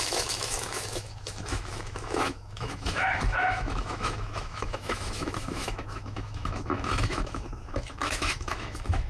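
Clear plastic packaging rustling and crinkling in the hands as products are unwrapped, with scattered crackles. About three seconds in come two short high-pitched squeaks.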